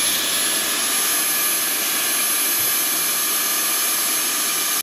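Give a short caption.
Vacuum cleaner running steadily with a high whine.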